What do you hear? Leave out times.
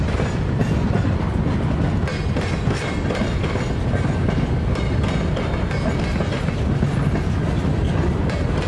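Dubbed-in freight train sound: railcars rolling past at a steady pace, wheels clicking rapidly over rail joints above a continuous rumble.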